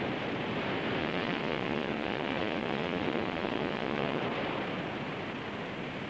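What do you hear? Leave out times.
Ocean surf breaking and wind blowing on a beach: a steady rushing noise.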